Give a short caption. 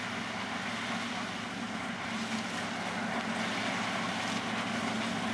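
Sugarcane harvester and haul-out tractor working together: a steady diesel engine hum under the dense noise of cane being chopped and elevated into the bin. It grows louder through the clip.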